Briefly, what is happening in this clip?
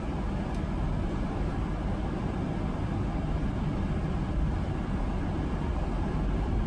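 Cabin noise inside a VDL Citea electric bus on the move: a steady low rumble of road and drive noise with a faint high electric-motor whine.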